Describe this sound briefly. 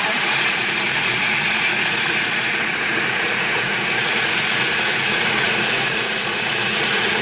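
Hamilton Beach countertop blender running steadily at speed, puréeing dry dog kibble soaked in water with blueberries into a thick, smooth slurry.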